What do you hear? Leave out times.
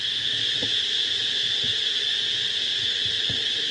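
A steady high-pitched insect drone with no break in it, such as cicadas or crickets. A few faint short knocks and rustles sit under it.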